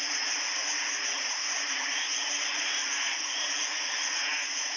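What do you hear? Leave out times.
Night chorus of tropical frogs and insects: a dense, steady wall of calls, mostly high-pitched, over a low steady hum.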